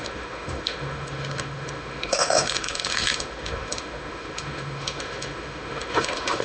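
Metal cheese grater scraping and clinking against a stainless steel pot as a block of cheese is grated, with a loud burst of metallic clanks about two seconds in and a few more near the end. A faint steady hum runs underneath.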